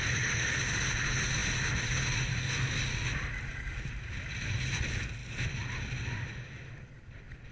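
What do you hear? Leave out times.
Wind buffeting the microphone of a skier's action camera, mixed with the hiss and scrape of skis carving on packed snow during a downhill run.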